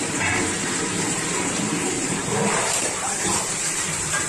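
Curry gravy boiling hard in a pan over a high flame to cook off the water: a steady bubbling hiss, with a few light clicks.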